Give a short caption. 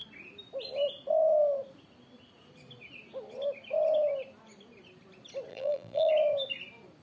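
Spotted dove cooing over and over.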